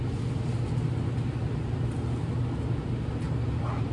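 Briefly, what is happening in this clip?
Steady low hum of an idling engine.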